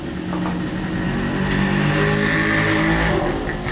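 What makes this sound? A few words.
engine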